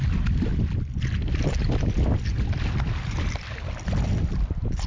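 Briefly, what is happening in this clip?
Wind buffeting a GoPro's microphone in a steady low rumble, with irregular splashing from a hooked striped bass thrashing at the surface as it is reeled in close to the shore.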